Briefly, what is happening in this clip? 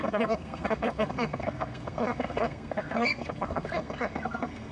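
Domestic ducks quacking and chattering as they swim and dabble in a wading pool.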